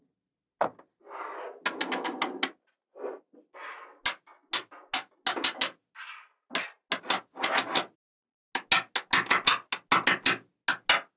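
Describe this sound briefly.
Small magnetic balls clicking sharply as they snap onto one another, in irregular single clicks and quick clusters.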